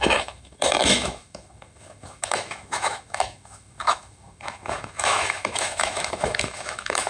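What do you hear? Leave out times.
Scattered rustles and taps of a cardboard toy box and paper instruction sheet being handled.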